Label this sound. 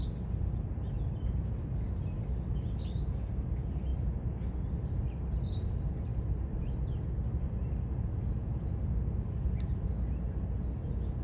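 bird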